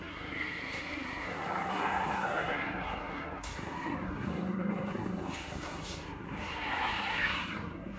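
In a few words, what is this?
hum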